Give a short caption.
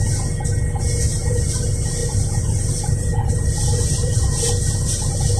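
Cabin sound of a Volgabus-5270.G2 city bus standing at a stop: the steady low rumble of its Yuchai YC6L280N-52 natural-gas engine idling, with a steady hiss over it.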